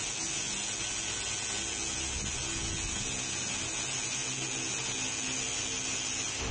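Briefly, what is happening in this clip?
Tattoo machine buzzing steadily with a hiss on top.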